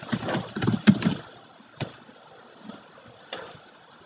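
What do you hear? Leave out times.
Scattered sharp clicks, singly or a few in quick succession.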